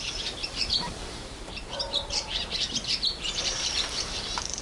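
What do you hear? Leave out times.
Small birds chirping faintly: quick runs of high notes in three spells, with short gaps between them.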